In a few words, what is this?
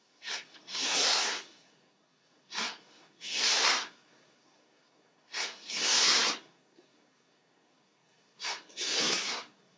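masking tape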